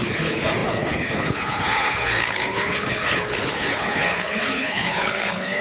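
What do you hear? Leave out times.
Radio-controlled helicopter with a two-stroke petrol engine and a rotor of about 1.7 m, flying aerobatics: the engine's pitch rises and falls over and over as it manoeuvres, over a steady low hum.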